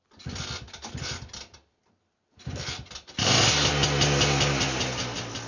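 Vintage motorcycle being kick-started: two short bursts of the engine turning over, then it catches about three seconds in and keeps running steadily at idle.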